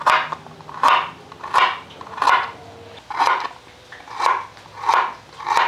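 Kitchen knife slicing a raw carrot into thin rounds on a wooden cutting board: a steady run of about ten cuts, each a short crisp crunch with a knock on the board, roughly one every three-quarters of a second.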